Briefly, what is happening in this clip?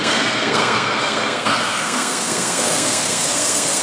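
A long, loud hiss of pressurised gas being let off.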